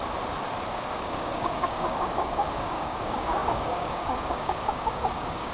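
Young chickens clucking in short notes, a quick run of them starting about one and a half seconds in, over a steady hiss.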